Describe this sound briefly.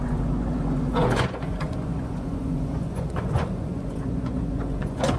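JCB backhoe loader's diesel engine running steadily, its pitch dipping briefly a few times, while the backhoe bucket works a large boulder. Repeated sharp clunks and scrapes of steel on rock come through.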